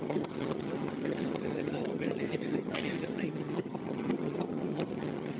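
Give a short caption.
Many firecrackers going off at once, a continuous crackle of small sharp bangs over a steady din.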